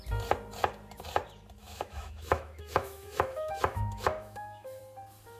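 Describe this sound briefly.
Chef's knife slicing an onion on a wooden cutting board.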